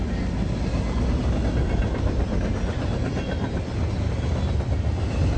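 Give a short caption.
Freight train passing.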